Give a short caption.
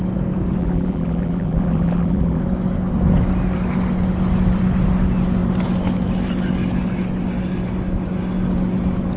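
Minn Kota Terrova electric trolling motor running with a steady, even hum, over a continuous wash of water and wind noise.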